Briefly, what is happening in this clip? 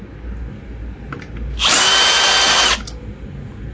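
Cordless drill-driver, set to its lowest speed, backing self-tapping screws out of the plastic hub cover of a mobility scooter wheel. It runs with a steady whine in three short bursts.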